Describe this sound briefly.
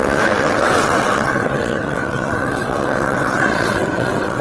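Gas blowtorch flame burning steadily as it scorches the surface of wooden boards to char them.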